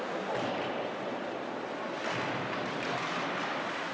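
Ice hockey game in a rink: a steady, echoing rush of noise with scattered faint knocks of sticks, puck and skates, growing brighter about halfway through.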